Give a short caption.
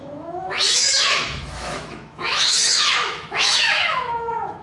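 Cats hissing and yowling at each other in a standoff, in about five separate bursts, some of the calls falling in pitch.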